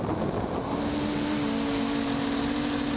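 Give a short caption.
Radio-controlled tricopter's electric motors and propellers whining steadily, heard from its onboard camera under a strong rush of wind noise.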